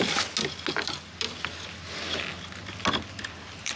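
Fishing tackle handled on a plastic kayak as a crab-baited line is cast: a few sharp clicks and knocks at irregular intervals.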